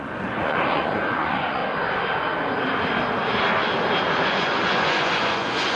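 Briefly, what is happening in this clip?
A Boeing 757-200 freighter's twin turbofan engines on final approach, passing low overhead.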